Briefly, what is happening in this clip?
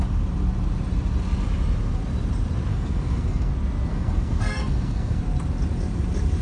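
Road and engine noise heard inside a moving car's cabin in traffic: a steady low rumble.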